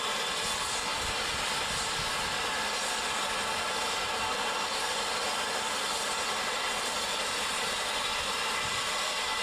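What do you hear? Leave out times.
Steam locomotive blowing off steam: a loud, steady hiss with several steady whistling tones in it.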